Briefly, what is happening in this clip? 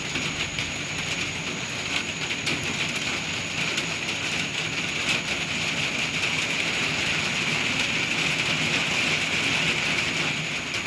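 Steady rain shower falling.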